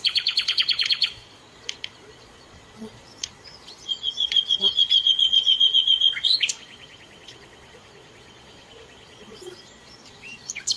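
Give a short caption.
A songbird singing in separate phrases, each a fast run of repeated high notes.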